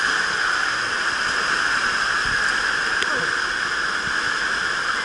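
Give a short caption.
Steady rushing of water in a water-slide splash pool, with water lapping close around the camera.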